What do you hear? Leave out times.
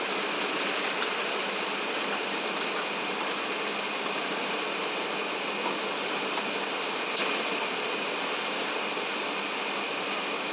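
Steady cabin noise of an Airbus A380 climbing after takeoff, heard from inside the cabin: engine and airflow noise.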